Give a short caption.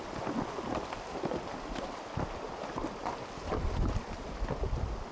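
Horses wading across a shallow, rocky creek: water splashing and churning around their legs, with many sharp splashes and hoof knocks on the stones over the rush of the stream.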